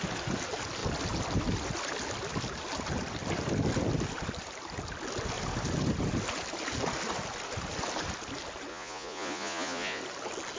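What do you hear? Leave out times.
Fast-flowing river water rushing steadily.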